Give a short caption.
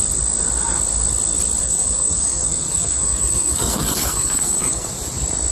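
Insects, crickets or katydids, trilling in one steady high-pitched tone over low outdoor background noise.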